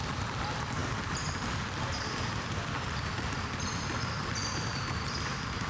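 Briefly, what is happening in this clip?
Several basketballs being dribbled at once on a court, a dense, unbroken run of bounces, with short high squeaks scattered throughout.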